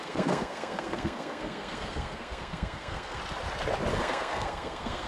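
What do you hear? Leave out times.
Small waves washing over shallow shoreline rocks, with wind gusting on the microphone. A few brief knocks.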